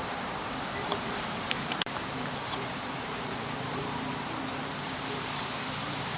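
Steady, high-pitched insect chorus trilling without a break, with a sharp click a little over one and a half seconds in.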